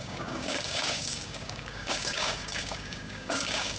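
Salted spring onions being squeezed and wrung by hand in a stainless steel bowl to press out their juice: wet squeezing sounds in several short bursts.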